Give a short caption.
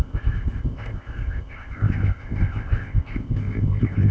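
A flock of crow-family birds cawing.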